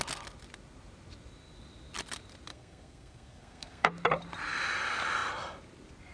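Beer poured from a glass bottle into a pint glass, with small clinks and glugs as the pour finishes. About three and a half seconds in, the bottle is set down on the table with a couple of clinks, followed by a hiss lasting just over a second.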